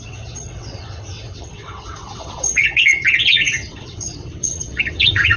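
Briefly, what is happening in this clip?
Red-whiskered bulbul singing.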